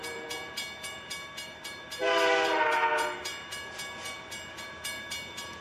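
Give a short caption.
Freight locomotive's multi-note air horn blowing three blasts.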